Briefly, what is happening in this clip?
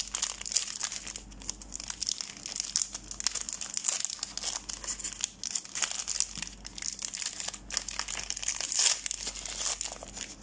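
Paper and thin plastic soap wrappers crinkling and tearing as bar soaps are unwrapped by hand.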